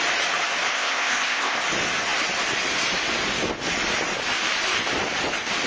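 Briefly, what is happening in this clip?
Violent storm of heavy rain driven by strong wind.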